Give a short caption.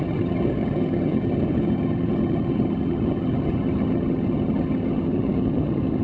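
Victory High Ball motorcycle's V-twin engine running steadily at highway cruising speed, its pitch shifting only slightly, heard from the handlebars.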